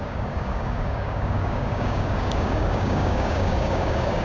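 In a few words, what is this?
traffic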